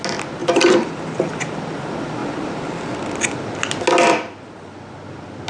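Scissors snipping a crochet yarn end: a few short snips and clicks, the loudest about four seconds in.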